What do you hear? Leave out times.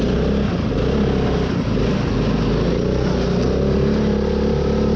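Craftsman riding lawn mower's engine running as the custom mud mower drives across rough ground, with the engine note shifting a few times.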